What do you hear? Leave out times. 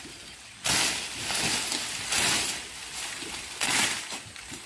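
A long-handled billhook (a koduval blade on a pipe handle) slashing through weedy brush.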